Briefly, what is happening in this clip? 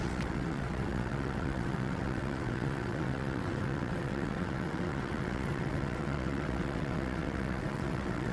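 Steady idling drone of stationary trains, chiefly the diesel engines of a DR3000 diesel multiple unit.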